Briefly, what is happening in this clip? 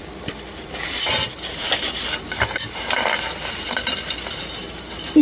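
A box of dry angel hair pasta being opened and handled: scattered clicks, knocks and light kitchen clatter.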